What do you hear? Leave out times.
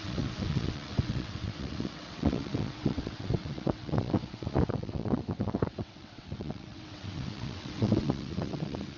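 Wind buffeting the microphone in irregular gusts, over a steady low hum that fades in and out, with faint voices now and then.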